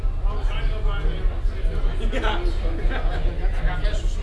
puttgarden, on ferry
on the ferry from puttgarden to roedby denmark - travellers invading the ship, anouncements in the distance, the hum of the motors
soundmap d - social ambiences and topographic field recordings
Fehmarn, Germany, August 2010